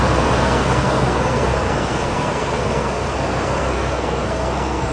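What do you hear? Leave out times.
Diesel city bus driving past.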